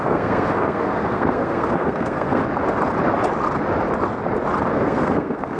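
Wind rushing over a helmet-camera microphone during a gallop, a steady rumbling hiss with a few faint knocks.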